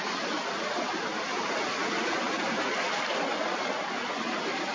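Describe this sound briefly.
Steady rushing noise of breaking waves and wind off choppy sea, with no distinct engine note.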